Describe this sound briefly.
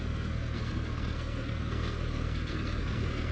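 A farm tractor's engine running steadily as it pulls a McCormick-Deering grain binder, with the binder's cutter bar, reel and tying mechanism clattering as it cuts and bundles wheat.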